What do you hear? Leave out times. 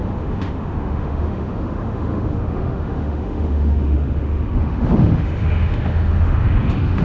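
Street traffic noise heard from a moving bicycle: passing cars and a low, fluctuating rumble of wind buffeting the chest-mounted GoPro microphone, with occasional sharp clicks and knocks.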